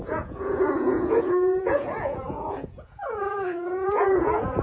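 A dog howling in long, wavering calls: two main howls about a second and a half each, with shorter cries between them.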